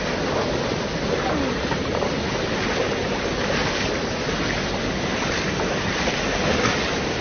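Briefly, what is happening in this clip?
Small waves washing over a rocky, pebbly shore, with water sloshing and splashing around wading legs and wind buffeting the microphone.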